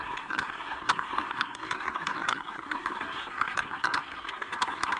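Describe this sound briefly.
Mountain bike rolling fast over a loose gravel track: a steady rumble of tyres on stones and wind on the microphone.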